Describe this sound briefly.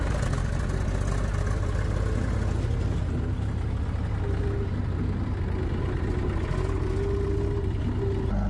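Heavy diesel machinery engine running steadily.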